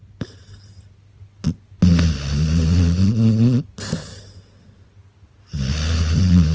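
A sleeping spaniel snoring: two long, loud, pitched snores, one starting about two seconds in and the other about five and a half seconds in, with a softer breath and a short pause between them. A couple of brief snuffles come before the first snore.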